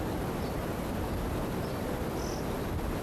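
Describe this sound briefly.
Steady outdoor background hiss with a few faint, short high chirps.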